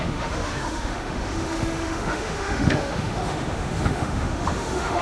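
Wind rumbling on the microphone at an outdoor football pitch, with voices calling out across the field every few seconds, one about two and a half seconds in and another near the end.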